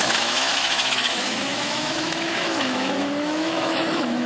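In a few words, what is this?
car engine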